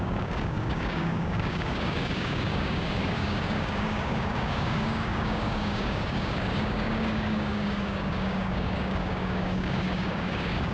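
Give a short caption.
Sport motorcycle engine under way with steady wind rush on the mounted camera's microphone.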